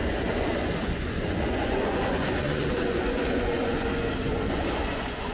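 Eastern Railway electric multiple-unit local train running past, its wheels rumbling on the rails, with a steady whine in the middle. The sound fades over the last second or so as the rear coaches move away.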